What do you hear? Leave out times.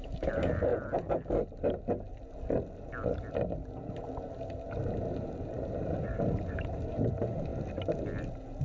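Muffled underwater sound picked up by a submerged camera beside a boat: knocks and clicks.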